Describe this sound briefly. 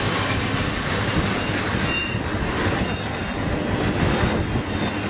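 A train rolling past with a continuous rumble and clatter of wheels on rail.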